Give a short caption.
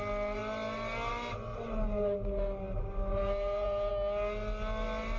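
Race car engine heard from inside the stripped cabin, running hard under racing load. Its pitch climbs and falls as it accelerates and shifts gear.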